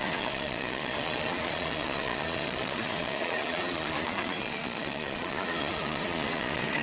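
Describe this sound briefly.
Freight train of covered hopper cars passing close at speed: a continuous rumble and clatter of steel wheels over the rail joints, with a steady whine running over it.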